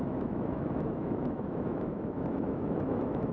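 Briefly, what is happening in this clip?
Steady wind rush over a helmet-mounted camera, with the drone of a Kawasaki KLR650's single-cylinder engine under it as the motorcycle cruises at an even pace.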